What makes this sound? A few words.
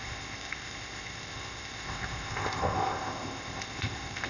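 raindrops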